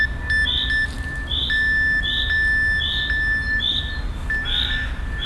Cetatuia Park, Klausenburg, Rumänien - Cluj, Fortress Hill project, radio transmission, morse code
At the monument of Cetatuia. A recording of a soundwalk with three radio receivers of the project radio transmission on frequency FM 105. The sound of a morse code with the in five languages coded and repeated message: "the war is over"
Soundmap Fortress Hill//: Cetatuia - topographic field recordings, sound art installations and social ambiences
Cluj-Napoca, Romania, 29 May 2014, 16:10